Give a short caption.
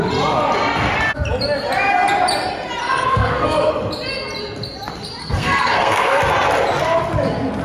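Basketball dribbling on a hardwood gym floor amid overlapping shouts and chatter from players and spectators, echoing in the large gym.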